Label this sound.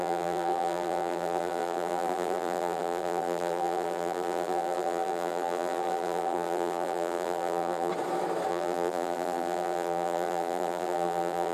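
drill press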